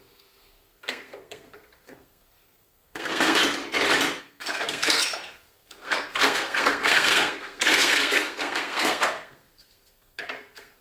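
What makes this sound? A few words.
marbles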